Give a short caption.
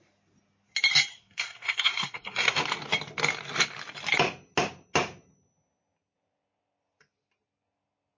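Metal knocking and clinking as a hand tool is worked inside a pocket bike's wheel hub.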